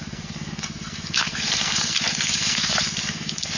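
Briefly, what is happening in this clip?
Ditch water splashing and sloshing in irregular bursts as hands work through it to catch fish, over a steady low hum.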